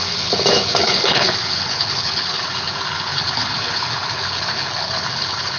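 Cut arum stolons (kochur lothi) tipped into a pan of hot cooked-down turmeric and chilli paste, with a short clatter about half a second in, then a steady sizzle as a wooden spoon stirs them.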